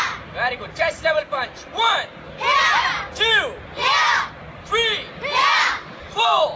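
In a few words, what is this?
children shouting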